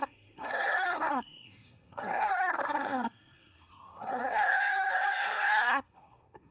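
A broody hen giving loud, drawn-out screeching calls, four in a row with the last and longest ending about a second before the close. These are her protest at being touched while she sits on the nest.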